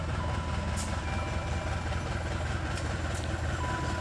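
Diesel locomotive pulling a passenger train slowly out of the station, its engine running with a steady low rumble. A thin steady whine comes and goes above it.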